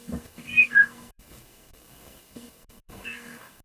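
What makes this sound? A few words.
animal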